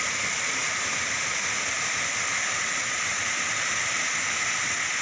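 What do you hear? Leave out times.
Waterfall: a large volume of water falling down a rock face, making a steady, unbroken rushing sound.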